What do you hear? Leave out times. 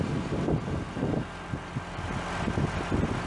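A 1991 International 4900 truck's DT466 inline-six turbo diesel running steadily.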